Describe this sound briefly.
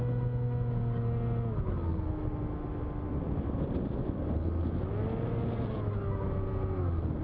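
Air rushing over the onboard camera of a Skywalker FPV model plane flying low.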